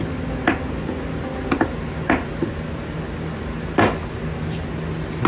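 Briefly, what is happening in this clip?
Scattered sharp clicks and taps of a screwdriver working in a Mercury 650 outboard's metal fuel pump body, and of the pump being handled on the bench.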